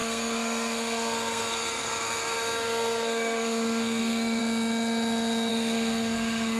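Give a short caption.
Align T-Rex 600 radio-controlled helicopter running at a steady head speed as it lifts off and flies about. It gives a loud, even whine of constant pitch, with slow sweeping shifts in tone as it moves.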